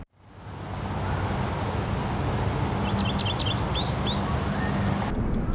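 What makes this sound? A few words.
goldfinch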